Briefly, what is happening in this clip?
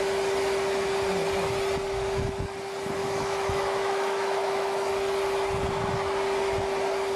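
Numatic Henry Wash wash-vacuum running steadily as its wand sprays and sucks.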